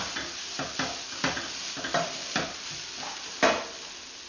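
Cabbage and brown rice sizzling as they fry in a skillet, stirred with a wooden spatula in scraping strokes about every half second. A louder knock of the spatula against the pan comes a little after three and a half seconds in, then the sizzle carries on alone.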